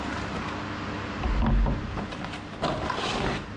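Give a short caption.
Cardboard product boxes being handled and shifted: a run of sharp taps, knocks and rustles.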